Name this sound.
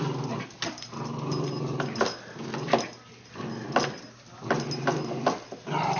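dog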